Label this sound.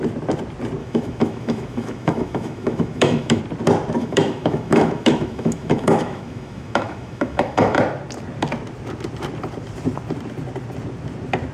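handling noise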